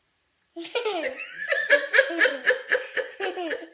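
A young child laughing: a run of quick, high-pitched laughs that starts about a second in and keeps going.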